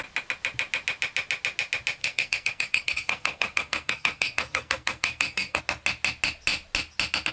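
A wooden mallet tapping rapidly on a hardwood crossbeam, about seven light blows a second, driving a Japanese lock joint down onto its post. The blows slow over the last second and stop about seven seconds in.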